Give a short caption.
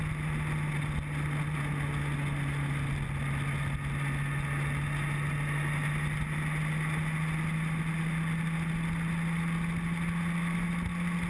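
Motorcycle engine running at a steady cruise under a constant rush of wind and road noise.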